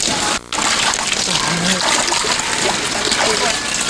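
Water splashing and sloshing, with many short splashy clicks, under people talking.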